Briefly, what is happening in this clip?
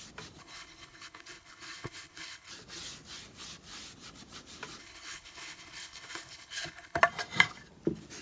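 Brush bristles scrubbing back and forth over a painted wooden cutout in quick, rasping strokes.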